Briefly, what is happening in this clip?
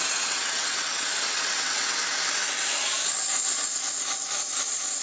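Oxy-fuel torch flame hissing steadily as it heats the cast-iron manifold around a seized, broken exhaust manifold bolt to free it. The hiss shifts slightly in tone from time to time as the flame moves over the metal.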